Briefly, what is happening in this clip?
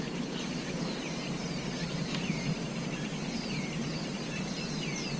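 Birds chirping: many short, falling chirps over a steady low background noise.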